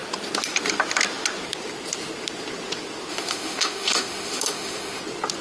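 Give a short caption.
Socket ratchet wrench clicking in short, irregular runs, with metal tools clinking against fittings on an aircraft engine.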